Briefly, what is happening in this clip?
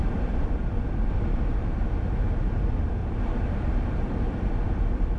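A car driving steadily on a paved road: constant low tyre rumble and engine noise, with no sudden events.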